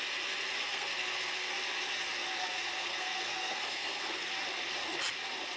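Cuisinart countertop blender motor running steadily at speed, blending mamey sapote pulp, milk and ice into a thick shake, with one brief knock about five seconds in.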